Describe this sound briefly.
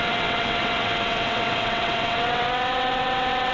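RC model jet's electric motor and fan, heard from the onboard camera, running in flight with a loud steady whine.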